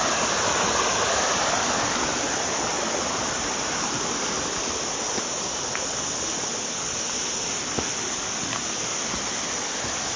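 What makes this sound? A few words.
waterfall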